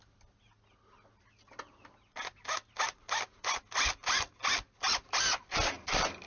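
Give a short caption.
Hammer blows on wood.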